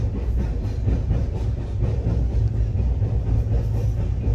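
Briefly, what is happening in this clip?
Passenger train running steadily, heard from on board: a continuous low rumble with a faint clatter of the wheels on the track.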